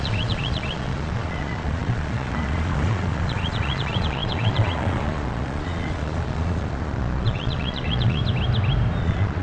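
A songbird sings the same short, quick phrase of rapid notes three times, about four seconds apart, over steady outdoor background noise with a low hum.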